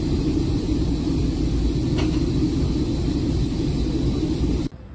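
BR Standard Class 4MT 2-6-0 steam locomotive standing with steam escaping: a loud, steady hiss and rumble that cuts off suddenly near the end.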